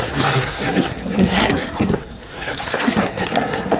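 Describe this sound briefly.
Water sloshing and splashing irregularly as clothes are pushed and squeezed by hand into the sudsy wash water of a twin-tub washing machine's wash tub.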